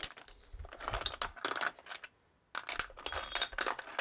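Loose steel lathe accessories (chuck jaws, cutters and tool bits) clinking and clattering against each other as a hand rummages through them in a box, some strikes ringing briefly. The clatter comes in two spells with a short pause between them.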